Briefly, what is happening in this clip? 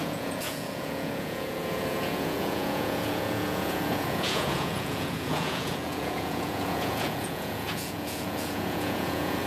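Plasser & Theurer track maintenance machine working.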